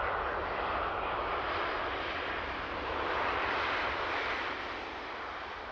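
Jet engines of a Boeing 737-500 airliner (CFM56-3 turbofans), a steady loud rush that swells about two and a half to three and a half seconds in and then eases off near the end.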